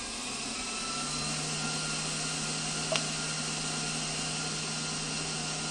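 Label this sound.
electric motor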